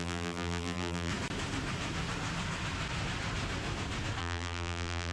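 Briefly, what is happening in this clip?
Passenger carriages of a steam-hauled train rolling past close by, their wheels clicking over the rail joints in a steady rumble.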